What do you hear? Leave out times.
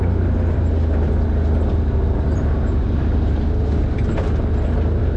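Side-by-side off-road vehicle's engine running under way.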